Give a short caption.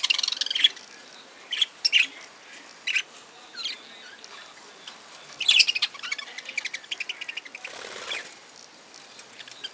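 A flock of budgerigars chirping and chattering in short, scattered calls, with denser bursts of warbling chatter.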